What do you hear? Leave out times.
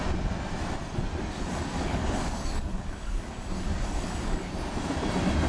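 Florida East Coast Railway freight train of tank cars rolling through a grade crossing.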